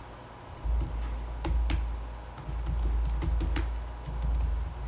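Laptop keyboard being typed on: a handful of separate keystrokes at irregular spacing as a command is entered, over a low rumble.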